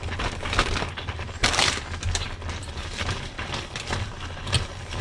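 Plastic bag of fresh spinach crinkling as the leaves are shaken out into a saucepan, with one louder crinkle about two seconds in; then a utensil stirring the spinach in the pan, with a few light clicks.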